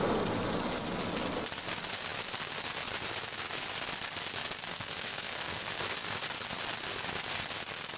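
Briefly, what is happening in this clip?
Skysong 'Mini Snow Cone' ground fountain firework spraying sparks with a loud, steady hiss.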